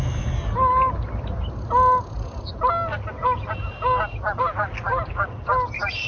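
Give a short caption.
A flock of birds calling, many short repeated calls overlapping one another, with higher chirps now and then and a low rumble underneath.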